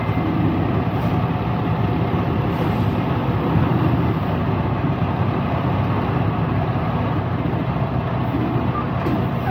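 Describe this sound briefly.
Tractor-trailer's diesel engine running steadily as the truck rolls slowly, heard from outside the cab.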